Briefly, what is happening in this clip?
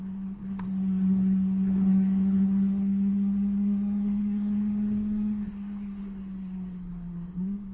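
Lexus IS200's 1G-FE 2.0-litre straight-six heard from inside the cabin while driving.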